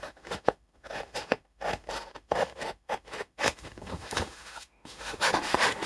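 Scissors snipping through paper to cut out a picture, in a run of short, irregular cuts that come faster and louder towards the end.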